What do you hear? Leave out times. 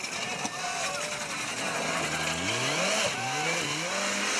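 Rally cars at full throttle on a gravel stage.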